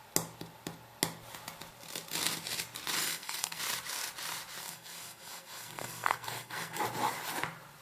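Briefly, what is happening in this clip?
A few sharp cracks.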